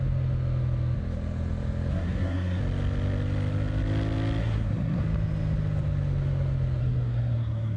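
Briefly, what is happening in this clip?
Triumph Bonneville T120's 1200cc water-cooled parallel-twin engine, heard from the rider's seat while riding.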